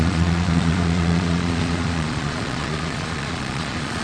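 Steady low background hum with hiss, room noise of the kind a fan or air conditioner makes, slowly getting quieter.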